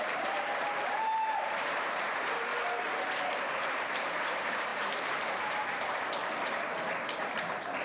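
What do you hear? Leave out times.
Audience applauding steadily in an auditorium.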